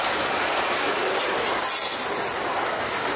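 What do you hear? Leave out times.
Freight train cars rolling past close by: the steady noise of steel wheels running on the rails.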